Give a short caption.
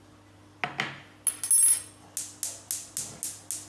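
A few knocks and metallic clinks.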